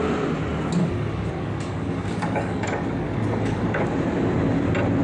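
Scattered metallic clinks and taps of hand tools and parts being worked on a car's front suspension and wheel hub, the sharpest about half a second in, over a steady workshop hum.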